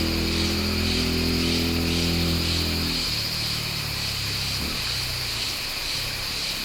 八仙橋, Emei Township, Hsinchu County - On the bank of the river
On the bank of the river, Cicadas sound, Sound of water, Traffic sound, Binaural recordings, Sony PCM D100+ Soundman OKM II